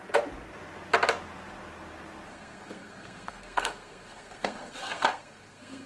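Handling noises from a small metal bike-lamp head and its cardboard box being picked up and put down on a wooden tabletop: about half a dozen short knocks and taps at irregular intervals, two of them close together.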